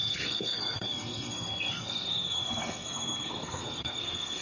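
Forest insects keeping up a steady high-pitched drone of several held tones, with a faint background hiss and a sharp click about half a second in.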